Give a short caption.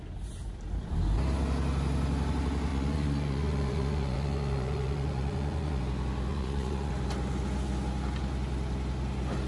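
Heavy diesel earthmoving engine, from a bulldozer or a dump truck, running under load.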